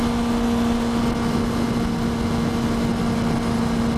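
Honda CB650R's inline-four engine running at a steady high rpm while cruising at about 130 km/h, its pitch holding constant, with wind rushing over the microphone.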